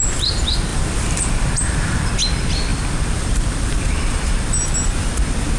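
Small woodland birds calling: a scattering of brief, very high chirps, some sweeping downward, over a steady low rumble.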